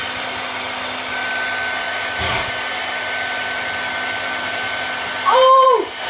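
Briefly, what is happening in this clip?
Handheld hairdryer running steadily with a high whine, blowing air up through a cardboard tube to hold a ping pong ball aloft.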